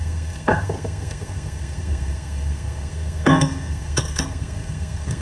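Footed glass mug knocking and clinking against its ceramic saucer as it is handled. There is a light knock about half a second in, a louder clink around three seconds in, then a few faint clinks.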